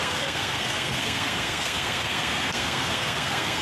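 Steady rushing noise of wind and flowing floodwater, with a couple of faint ticks.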